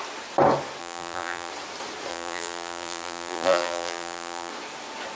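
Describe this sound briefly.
A few scattered sharp clicks and light taps over near silence.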